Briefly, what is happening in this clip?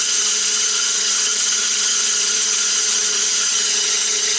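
Benchtop milling machine running steadily with a small 3 mm end mill cutting a groove in a metal plate, the cutter taking about 3 mm per pass.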